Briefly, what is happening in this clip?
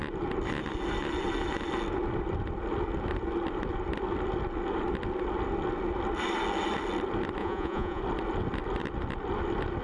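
Steady wind rush and road noise on a bicycle-mounted action camera while riding, with a few short higher-pitched buzzes.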